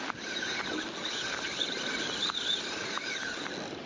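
Spinning fishing reel whining steadily at a high pitch as line runs through it.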